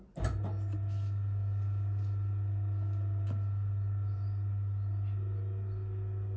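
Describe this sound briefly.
Clicks and knocks of hand work on the drive assembly of a Venco No. 5 potter's wheel.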